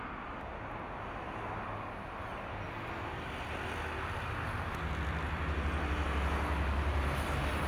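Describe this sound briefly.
Outdoor traffic noise: a steady hiss of passing road traffic.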